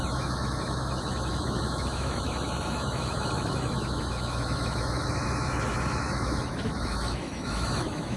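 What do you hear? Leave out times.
Heavy diesel engine of an earth-moving machine (bulldozer or dump truck) running steadily.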